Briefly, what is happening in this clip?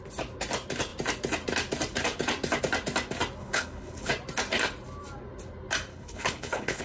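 A deck of tarot cards being shuffled overhand.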